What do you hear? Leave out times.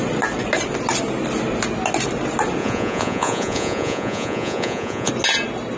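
A metal spoon stirring and tossing small raw fish in a stainless steel bowl, clinking and scraping against the metal.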